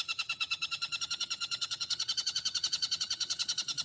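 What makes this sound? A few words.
dollarbird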